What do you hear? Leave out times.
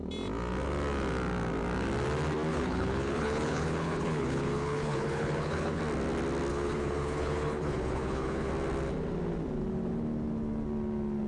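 Two single-cylinder 150 cc motorcycles, a Yamaha Vixion and a Honda CB150R, idling side by side at a drag start.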